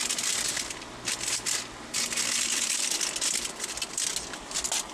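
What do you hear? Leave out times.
Paper and plastic wrappings being handled, crinkling and rustling in irregular short bursts.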